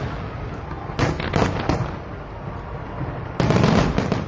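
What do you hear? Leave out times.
Fireworks display.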